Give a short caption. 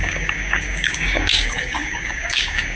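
Close-up chewing of cooked wood larvae with rice.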